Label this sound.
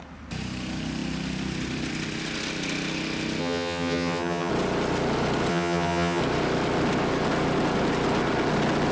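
lawnmower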